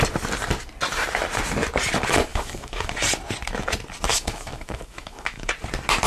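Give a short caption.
Crinkling and rustling of a clear plastic envelope pocket in a disc-bound binder as it is handled and cash is slipped in, with a few sharp clicks.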